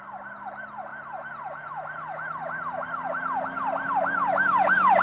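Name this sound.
siren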